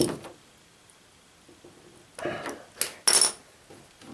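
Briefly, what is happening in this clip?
Small metal hand tools clinking and clattering as they are handled and set down on the floor.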